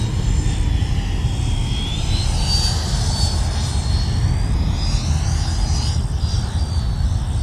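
Electric ducted fan of an FMS 80mm Integral RC jet whining in flight. The high whine climbs in pitch about two seconds in, holds, then slides down near the end, over a steady low rumble.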